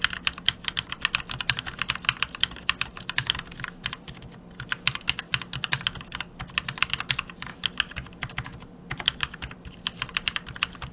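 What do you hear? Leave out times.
Typing on an Anne Pro 2 60% mechanical keyboard fitted with NovelKey Cream switches lubed with Krytox 205g0, set on a deskmat: a fast, continuous run of key clacks with a few short pauses.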